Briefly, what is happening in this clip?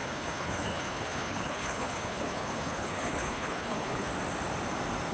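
Insects calling steadily in thin, high continuous tones over a constant outdoor hiss.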